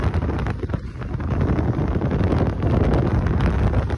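Wind buffeting the microphone from a moving car, over a low, steady rumble of the car and its tyres on the road.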